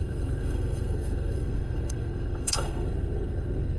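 2009 Chevrolet Malibu Hybrid's 2.4-litre four-cylinder engine idling steadily, heard from inside the car, running rather than shut down by its auto-stop system. A single short click sounds about two-thirds of the way through.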